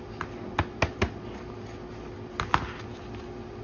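Fabric being tugged taut in a plastic machine-embroidery hoop, giving a few short, sharp snaps and clicks: three close together about a second in and two more about two-thirds of the way through.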